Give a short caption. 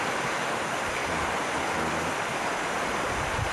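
Steady rushing of a flowing river, with some low wind rumble on the microphone.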